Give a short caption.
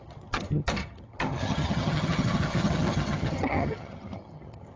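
Craftsman LT1000 riding lawn mower engine: a few clicks and knocks.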